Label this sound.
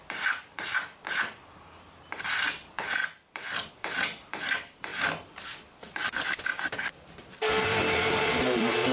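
woodworking tools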